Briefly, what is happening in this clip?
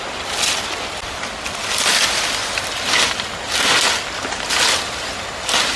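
Leafy branches and vines rustling and swishing in repeated short bursts as they are pulled and stripped from a bush by hand.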